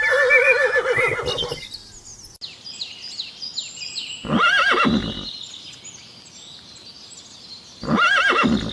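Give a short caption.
Zebras calling.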